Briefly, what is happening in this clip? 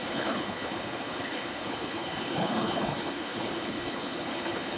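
Colex SharpCut 5x5 flatbed cutting table running.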